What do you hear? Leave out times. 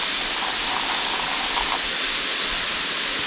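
Steady rush of a waterfall pouring into a pool.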